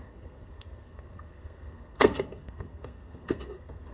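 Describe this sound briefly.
Scattered light clicks and taps from a screwdriver and fingers working at the plastic underside of a riding mower seat, around the seat-switch opening. There are about eight of them at uneven spacing.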